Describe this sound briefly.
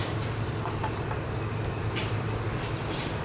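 A steel hand blade scraping thin shavings off a wooden sword piece, over a steady low hum.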